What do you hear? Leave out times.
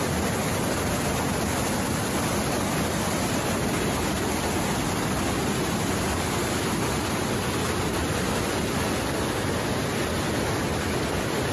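Flood-swollen Avalanche Creek rushing and churning through its rocky gorge in a steady, loud roar of whitewater, high with storm runoff.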